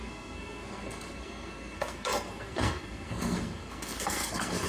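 A handful of sharp knocks and clatters, the loudest nearly three seconds in, over a steady hiss.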